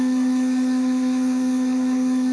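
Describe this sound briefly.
Electric motor on a CNC motion-control test bench spinning up.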